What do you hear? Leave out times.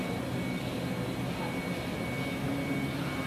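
Sodick AQ35L CNC ram EDM running with a steady mechanical hum and a faint high whine, broken by a few sharp clicks.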